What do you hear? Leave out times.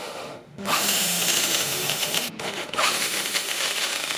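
Light clicks and taps.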